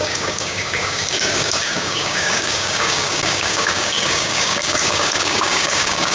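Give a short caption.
Samosas deep-frying in hot oil: a faint sizzle with fine crackling that grows steadily louder as the samosas go in and the oil bubbles around them.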